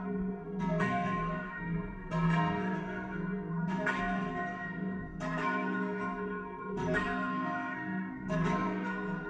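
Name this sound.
church bell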